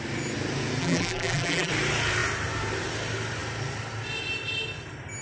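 A motor vehicle passing on the street, its engine and road noise swelling about a second in and then fading away.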